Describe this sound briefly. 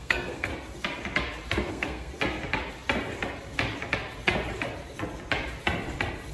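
SunFounder PiDog robot dog walking forward.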